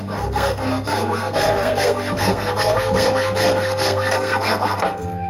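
Japanese hand saw cutting through a small wooden block in quick, even strokes. The sawing stops about five seconds in with a single sharp knock.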